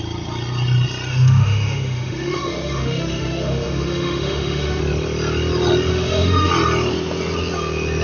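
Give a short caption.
Dirt bike engine running while the bike is ridden over grass.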